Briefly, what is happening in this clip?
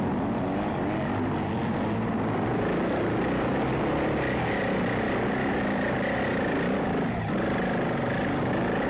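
Off-road enduro motorcycle engine running loud and close while the bike rides a dirt trail, its note shifting up and down with the throttle.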